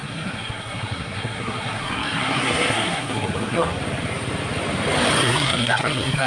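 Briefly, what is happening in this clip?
Steady engine and road rumble of a vehicle driving through light traffic.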